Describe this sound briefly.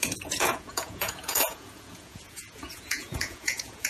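Plastic kulfi moulds being picked up and handled on a stone counter: a series of light clicks and knocks.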